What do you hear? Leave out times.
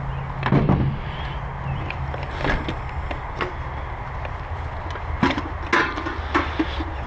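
Bee smoker being loaded and lit: scattered clicks and knocks of handling the can and lighter over a steady low rumble.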